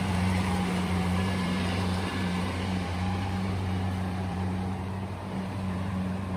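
Kubota DC-70 rice combine harvester running steadily under load as it cuts standing rice: a loud, even diesel engine hum with the noise of its cutting and threshing machinery.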